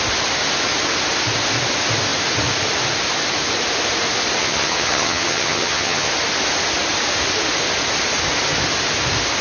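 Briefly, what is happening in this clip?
Tall indoor waterfall: a steady, even rush of water falling from height.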